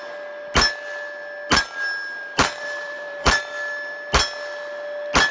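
A CZ-75 BD Police 9mm semi-automatic pistol firing a string of shots at a steady pace of about one a second: one as the sound opens, then six more. A steady ringing tone carries on between the shots.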